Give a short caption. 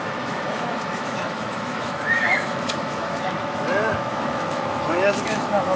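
Town street ambience.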